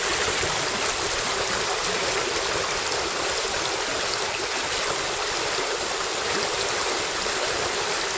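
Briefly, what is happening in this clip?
Small burn running fast and shallow over a stony bed: a steady rushing of water.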